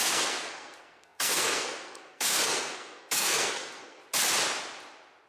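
12-gauge shotgun firing slugs: six shots about a second apart, each one ringing out and dying away before the next.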